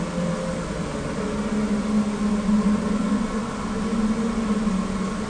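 Steady background noise of a football broadcast's stadium ambience: an even hiss with a low hum.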